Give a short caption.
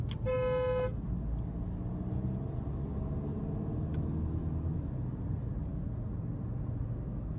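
Steady road and engine noise heard from inside a moving car.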